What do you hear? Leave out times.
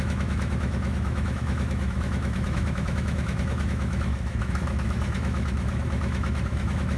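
1959 Ford Thunderbird's V8 idling steadily.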